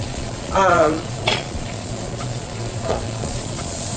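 Steak frying in bubbling butter in a pan: a steady sizzle, with a sharp utensil clink about one and a half seconds in. Just before the clink comes a short voiced 'ooh', the loudest sound.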